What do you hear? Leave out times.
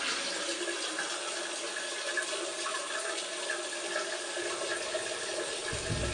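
Water running from a shower.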